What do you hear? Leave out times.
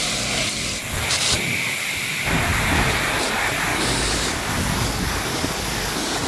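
Typhoon-force wind gusting and heavy rain pouring, a steady rushing noise with the wind buffeting the microphone. Two sharp knocks cut through.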